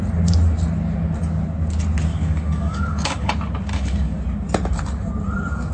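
Steady low background rumble, with a few sharp clicks and taps from paper stickers being pressed down and handled, about halfway through.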